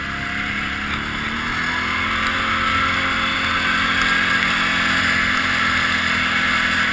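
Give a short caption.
Can-Am ATV engine revving up and falling back again and again as the quad is ridden along a muddy track, over a steady rushing noise.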